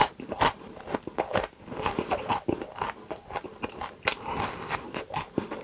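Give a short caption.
Close-miked chewing: a man working a mouthful of food with his lips closed, making a quick, uneven run of short wet smacks and clicks.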